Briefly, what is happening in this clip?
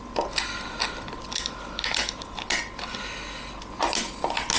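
Irregular small clicks, ticks and light scrapes of a screwdriver prying and turning at the valve end of a polyurethane foam gun seized with cured foam, metal tip against plastic and metal parts.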